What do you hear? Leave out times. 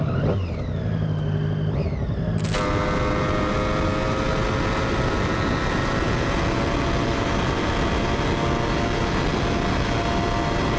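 Motorcycle engine as the bike pulls away.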